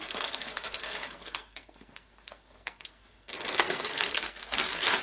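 Plastic snack bags crinkling as they are handled, in two spells: the first dies away a little under one and a half seconds in, and after a near-quiet gap with a few faint clicks a louder spell of crinkling starts about three seconds in.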